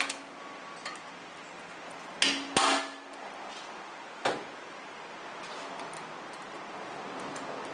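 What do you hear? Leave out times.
Hammer blows on a hand impact driver to break loose the brake rotor's retaining screws.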